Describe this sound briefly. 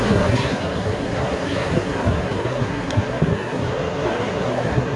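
Wind buffeting the microphone of a moving vehicle, with road and engine noise underneath, steady and loud throughout.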